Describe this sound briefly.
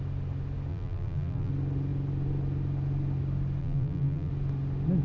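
A steady mechanical hum made of several held low tones over a low rumble, like a motor or engine running.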